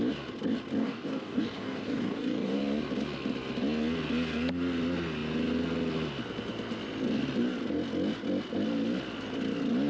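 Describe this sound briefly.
Dirt bike engine under way on a rocky climb, the throttle worked on and off so the revs rise and fall constantly.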